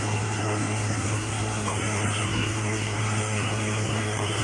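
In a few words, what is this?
concrete mixer pump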